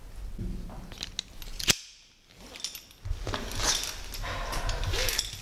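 Metal caving gear clicking and clinking, carabiners and harness hardware handled, with rope and clothing rustling. There is a sharp click about one and a half seconds in, then the sound drops out for a moment before the rustling and clinks resume.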